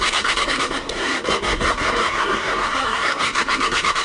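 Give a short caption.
Dried avocado stone rubbed rapidly back and forth on sandpaper.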